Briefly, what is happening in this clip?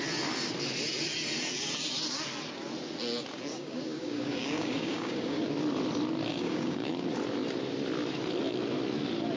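Several motocross motorcycles running and revving around a dirt track, their engine notes rising and falling as they ride past.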